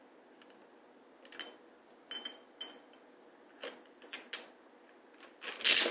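Glass perfume bottles being handled, giving several faint light clicks and taps, then a short, loud hiss about five and a half seconds in.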